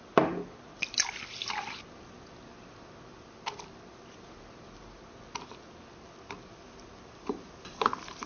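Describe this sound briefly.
A spoon clinking and tapping against a small glass while a drink of lemon, honey and sparkling water is mixed, with liquid dripping.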